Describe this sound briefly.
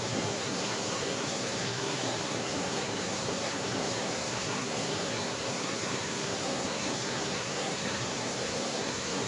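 A small rocky stream running, a steady, even rush of water.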